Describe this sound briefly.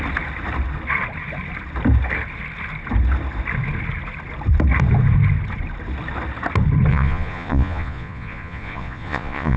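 C1 sprint canoe being paddled hard, heard close from a camera on the boat's deck.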